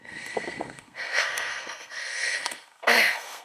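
A man's breathing close to the microphone: several noisy breaths in and out, the loudest a short one near the end.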